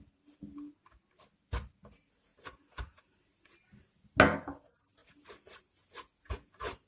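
Thin paintbrush stroking and dabbing paint onto a box, with faint scattered taps and rubs and one louder scrape a little past halfway.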